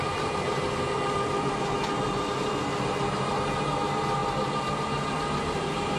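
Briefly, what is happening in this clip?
Rotary hot-water extraction carpet cleaner running over carpet: a steady loud roar of vacuum suction and spinning head, with a constant high whine.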